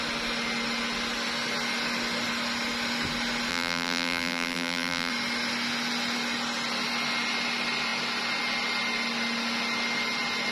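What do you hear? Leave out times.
Aeolus Cyclone TD-901T pet dryer blower running steadily: a rush of air with a low hum and a thin high whine from its motor.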